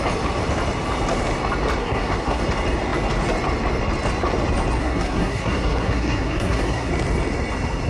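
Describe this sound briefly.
Freight train of container flatcars rolling past on a curve, the wheels clicking over the rail joints.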